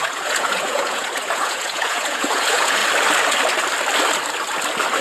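Small waves on choppy reservoir water lapping and splashing in a steady, unbroken wash.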